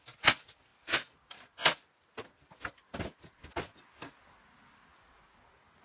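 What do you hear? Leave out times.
Cordless brad nailer shooting brads into cedar fence pickets: a string of sharp snaps at uneven intervals.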